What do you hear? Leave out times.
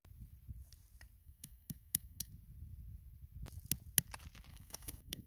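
A small hammer cracking walnut shells on a flat stone slab.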